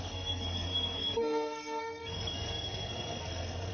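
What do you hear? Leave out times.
WDP4B diesel locomotive's 16-cylinder two-stroke engine running with a steady low hum as it stands at the platform.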